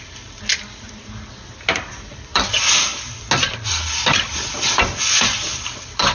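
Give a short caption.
Metal ladle clinking and scraping against a stainless steel wok as squid is stirred in its simmering sauce, with sizzling from the pan underneath.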